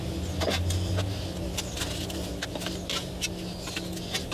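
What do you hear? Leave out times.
Plastic spreader mixing fairing compound on a board and spreading it onto a fiberglass transom: faint, scattered scrapes and clicks throughout.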